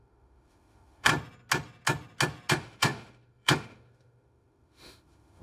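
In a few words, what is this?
hammer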